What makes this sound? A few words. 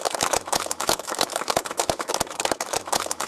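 applause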